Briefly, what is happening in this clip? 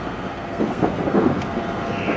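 Wind buffeting the microphone over a steady low rumble of passing vessels' engines across the harbour water.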